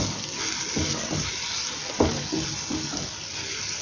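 Onion-tomato masala frying in oil in a pan, giving a steady sizzle, with a few faint knocks.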